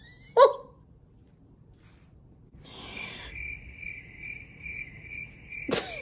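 A brief vocal sound just under a second in, then, from about three seconds, cricket chirping: a high, even chirp repeating about twice a second.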